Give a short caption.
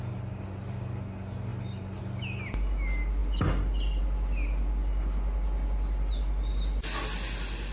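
Bacon sizzling in a frying pan, with a steady hiss as it is tossed with tongs.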